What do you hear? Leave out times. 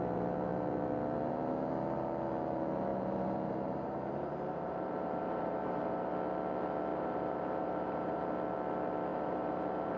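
Powered paraglider's engine and propeller running steadily in flight.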